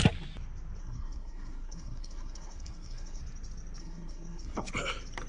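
Brief loud handling noise as the camera is grabbed. Then a faint, steady, high-pitched insect chirring, with a few short soft noises about four and a half seconds in.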